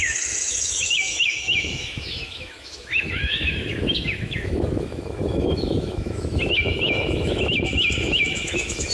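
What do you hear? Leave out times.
Several songbirds singing, with repeated phrases that run downward in pitch, over a low, uneven rumbling noise.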